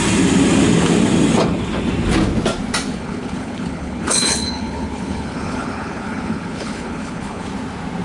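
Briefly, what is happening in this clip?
Kintetsu 1252 series electric train pulling away.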